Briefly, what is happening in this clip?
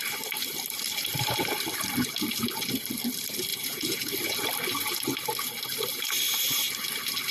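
Scuba diver breathing underwater through a regulator.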